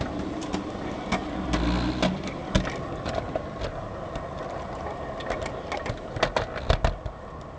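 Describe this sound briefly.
Garden-scale model train's small electric motor and gearbox running with a steady whine, the wheels clicking irregularly on the track, with a few louder clatters.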